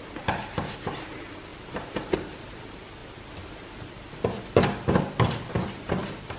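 Sticky sourdough worked on a silicone baking mat: a few light taps and scrapes as it is scraped off a spatula, then a run of soft dull pats and sticky smacks as hands press and fold it, loudest about four and a half seconds in.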